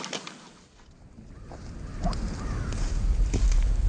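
A plastic trash bag rustling briefly as it is set down, then, after a short quiet gap, footsteps in leaf litter over a low rumble on the microphone that grows steadily louder.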